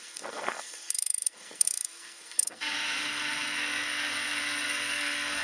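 A few short bursts of rapid ratchet-like clicking. From about halfway, a cordless drill runs steadily, driving screws into timber.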